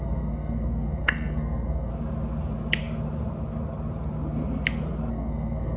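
Wet mouth smacks from someone eating a snack close to the microphone, three sharp clicks about a second and a half apart, over a steady low hum.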